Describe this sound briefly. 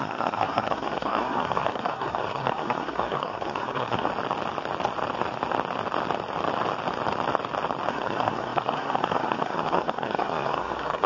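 Heavy rain falling steadily on clay-tile roofs and yards: an even, unbroken hiss.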